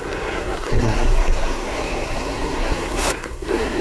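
Handling noises as a walleye is let go and a rod taken up: a dull thump about a second in, followed by a low rumble, and a short sharp rustle a little after three seconds.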